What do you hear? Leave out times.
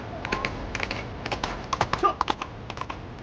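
A horse's hooves galloping on stone paving: a long run of sharp, irregular clattering beats.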